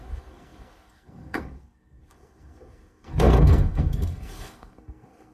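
Panelled interior closet door being handled and moved: a short knock about one and a half seconds in, then a louder, longer door sound about three and a half seconds in.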